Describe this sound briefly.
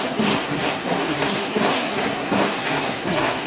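Passenger train running along a station platform, heard from an open carriage door: wheels clattering over the rails in repeated clicks.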